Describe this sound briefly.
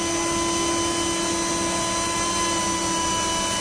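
High-speed router spindle on a Panasonic six-axis robot, trimming moulded plastic. It runs steadily as a constant rushing noise with several held whining tones that dip and shift a little now and then as the cut goes on.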